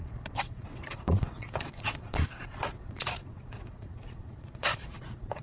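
Small metal SU H1 carburetor parts clicking and clinking against each other and the parts tray as the carburetor is taken apart by hand. The click is sharp and the clicks are scattered and irregular. Among them a small spring and a seal fly off the carburetor and land on the tray.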